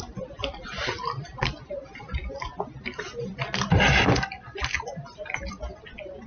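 Chewing a boneless chicken bite, with small wet mouth clicks throughout. About three and a half seconds in comes a short, louder clatter and rustle of handling.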